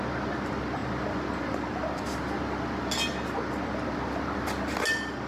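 Glass bottle being handled and clinking against hard objects: a few light clinks, then one sharper clink about four and a half seconds in that rings briefly. A steady hiss and low hum run underneath.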